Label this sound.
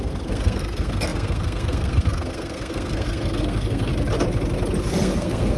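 tractor engine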